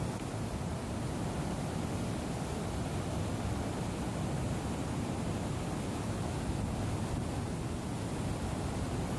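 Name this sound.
waterfall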